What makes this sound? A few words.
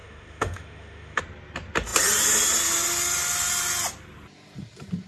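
cordless screwdriver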